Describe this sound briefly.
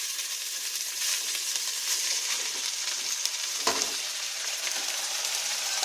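Boiled rice sizzling as it is tipped into hot butter and garlic in a cooking pot and stirred, a steady hiss that starts as the rice goes in. A few sharp knocks against the pot come through the sizzle.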